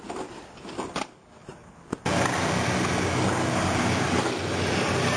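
A skateboard on a wooden picnic table: one sharp hit at the start, then a few lighter knocks. About two seconds in, the sound cuts abruptly to a louder, steady rumble of skateboard wheels rolling across a smooth indoor skatepark floor.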